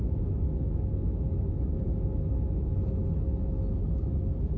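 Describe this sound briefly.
Airliner cabin noise from jet engines: a loud, steady low rumble with a thin steady tone running above it, heard from inside the cabin.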